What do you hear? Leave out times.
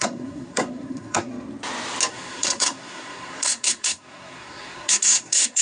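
Ratchet wrench with a 10 mm socket clicking in short runs while undoing the bolts of a car's rear brake caliper shield.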